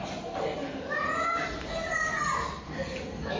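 Indistinct voices, children's among them, chattering in the background, with one high-pitched voice drawn out for about a second and a half near the middle.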